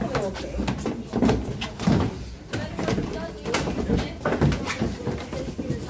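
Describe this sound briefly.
Several people talking indistinctly, with scattered footsteps and knocks on wooden stairs and deck boards.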